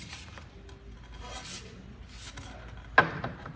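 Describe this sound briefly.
Aluminium sawhorse rails and legs being handled: scattered knocks and metal clicks as the parts are moved and fitted.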